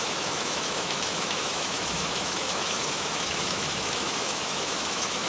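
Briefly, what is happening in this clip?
Heavy rain falling steadily, an even hiss of drops on surfaces with no break or change.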